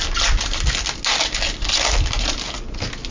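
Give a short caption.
Trading-card pack wrappers crinkling and cards being handled: an irregular rustling with sharper crackles scattered throughout.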